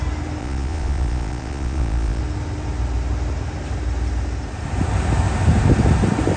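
ET122-1000 diesel railcar's engine idling: a low rumble with a steady hum. About four and a half seconds in, uneven low gusts of wind on the microphone come in over it.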